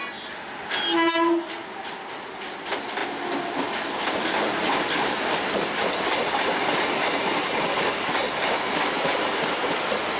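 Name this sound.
train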